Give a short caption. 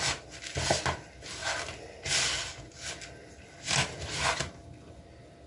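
Hands mixing and squeezing a crumbly ground almond and peanut filling in a plastic bowl: a run of short, soft rustling swishes.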